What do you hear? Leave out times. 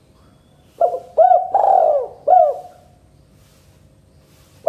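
Spotted dove (tekukur) cooing.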